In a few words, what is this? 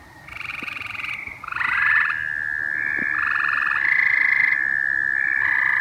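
frog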